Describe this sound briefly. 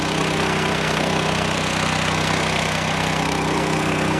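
PowerMax XP8500E portable generator's gasoline engine running loud and steady under heavy load, putting out about 5,000 watts to charge a battery bank. It is working the hardest it ever has.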